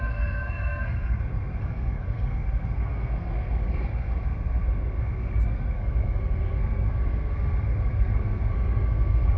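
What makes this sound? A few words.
freight train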